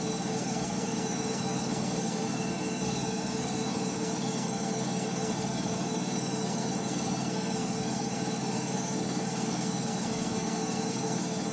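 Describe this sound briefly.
Samsung Eco Bubble WF70F5E2W2X front-loading washing machine on its 1200 rpm final spin, the drum and motor running at a steady speed. There is an even hum with a steady high whine above it, without rising or falling, as in the long hold at full spin speed.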